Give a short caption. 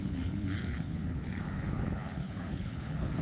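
Several four-stroke motocross bikes revving on a dirt track, engine pitch rising and falling as riders accelerate, shift and back off.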